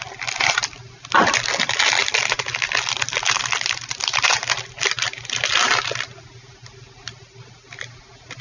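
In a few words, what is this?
card wrapper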